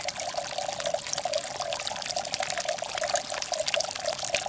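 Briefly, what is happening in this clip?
Water from a stoneware-jar cascade fountain pouring in thin streams from jar to jar and into the small pond below, a steady trickling splash.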